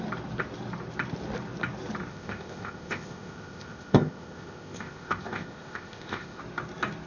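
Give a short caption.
Milling machine cutting holes in a metal heater-element flange: a steady spindle and motor hum under constant irregular clicking and rattling from the cutter biting the metal and throwing chips.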